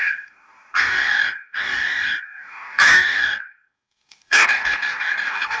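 Boom Blasters Bird Sounds wireless car horn playing recorded bird calls through its horn speaker. There are four loud separate calls about a second apart, then after a short break a continuous rapid chatter of calls.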